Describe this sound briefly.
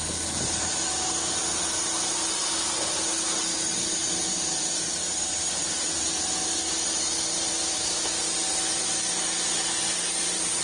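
Hot-water carpet extraction wand being drawn across carpet, the extractor's vacuum running steadily with a hiss of suction through the wand head.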